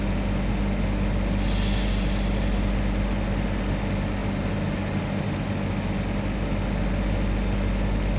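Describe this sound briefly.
Steady low background hum with a few constant tones: room tone of a home recording, such as a computer's fan or electrical hum picked up by the microphone.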